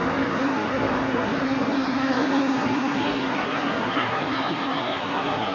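Steady outdoor background noise with a low steady hum that fades out a little past halfway, and faint short high chirps in the second half.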